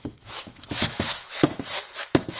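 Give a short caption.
Hands spreading and working rice in a wooden koji tray.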